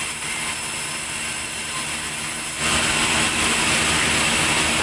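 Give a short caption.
Large vertical band saw in a sawmill ripping a log lengthwise.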